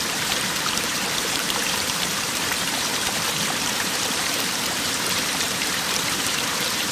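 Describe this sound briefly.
Mountain waterfall pouring down a rock face: a steady, even rush of falling water.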